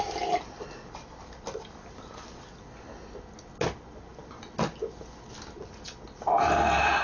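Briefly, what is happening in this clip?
Plastic Coca-Cola bottle being opened and handled, with a few sharp clicks.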